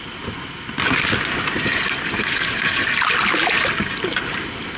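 A hooked small fish, a chebak (Siberian roach), splashing at the water surface as it is reeled in, in irregular bursts that start about a second in.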